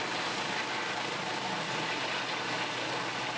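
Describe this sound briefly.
Eurocopter EC135 air-ambulance helicopter lifting off and climbing away, its turbines and rotors running steadily at flight power: a constant whine of several tones over the rotor noise.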